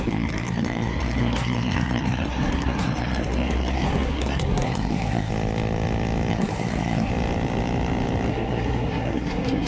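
Suzuki Gixxer SF 250's single-cylinder engine running at speed, heard from the rider's seat. Its note slowly falls, breaks briefly about four and a half seconds in, then holds and slowly rises again.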